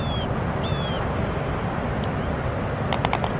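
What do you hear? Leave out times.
Steady low outdoor rumble.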